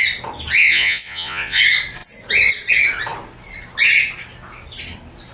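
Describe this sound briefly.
A canary bathing in a shallow glass dish, beating its wings in the water in short bouts of splashing.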